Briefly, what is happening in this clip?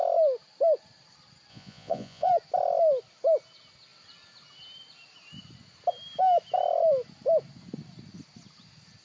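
Spotted dove cooing.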